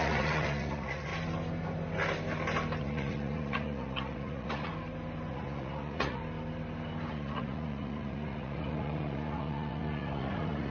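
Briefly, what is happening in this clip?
Cormidi C1500 mini skid steer's engine running steadily under throttle as the machine drives and carries a log, with a few sharp metal clanks and knocks from the loader.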